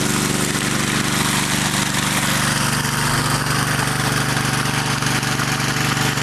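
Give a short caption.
Small engine-driven water pump running steadily at a constant speed, with water gushing from its outlet pipe and washing down a wooden sluice box.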